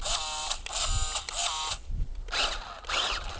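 Electric drive motor and gears of a 4x4 RC car whirring in several short bursts as the throttle is blipped, the whine rising and falling in pitch.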